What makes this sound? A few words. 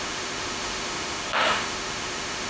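cartridge cases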